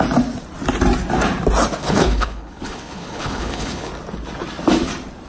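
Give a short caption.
Cardboard shipping box being opened by hand: flaps pulled back and plastic-wrapped packaging handled, a run of scrapes, knocks and crinkles.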